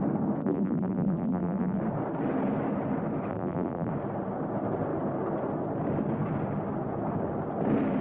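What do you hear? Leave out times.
Battle noise on an old war-film soundtrack.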